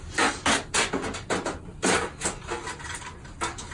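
Plastic containers and supplies knocking and clattering as they are set down and moved about on a rolling utility cart: a quick run of sharp knocks in the first two and a half seconds, then quieter rummaging.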